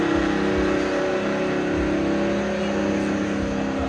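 Car engines running at low speed as classic cars cruise slowly along the street, a steady low engine note with several tones that eases off slightly toward the end.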